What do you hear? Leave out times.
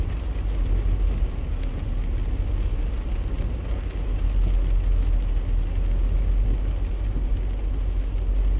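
Truck driving on a wet road in the rain, heard from inside the cab: a steady low engine and road drone with the hiss of rain and tyres on wet pavement.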